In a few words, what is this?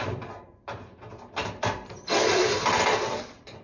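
dryer heating element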